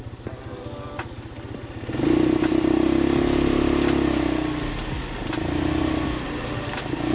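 Scooter being ridden along a paved path, a low rumble throughout. It grows markedly louder about two seconds in, with a strong hum that swells and eases a few times.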